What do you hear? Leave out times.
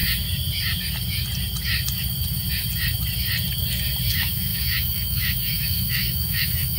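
Night insects chirping: a steady high trill made of rapid, evenly repeated pulses, over a low steady rumble.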